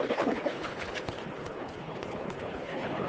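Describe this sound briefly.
Sea water splashing and small waves washing over a stony beach.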